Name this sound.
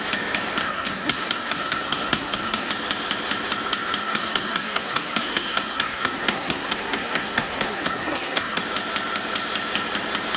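hammer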